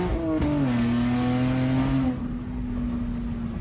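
Car engine with the muffler deleted, heard from inside the cabin, accelerating hard in first gear. Its pitch drops as it upshifts into second about half a second in, pulls steadily, then eases off and quiets a little after two seconds in.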